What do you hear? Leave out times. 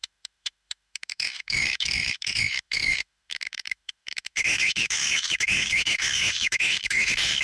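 Swiftlet call-sound lure (suara panggil), a recording of swiftlets' rapid chittering and clicking calls played to draw swiftlets into a nesting house.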